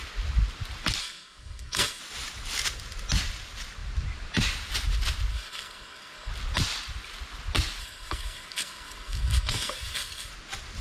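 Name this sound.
hand tool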